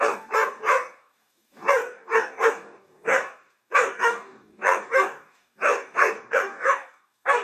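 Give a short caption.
Doberman barking repeatedly, loud short barks in quick runs of two or three with brief pauses between the runs.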